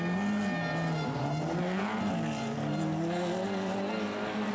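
Race car engines on a dirt track, revving up and falling back again and again as the cars accelerate, lift and shift through the corners.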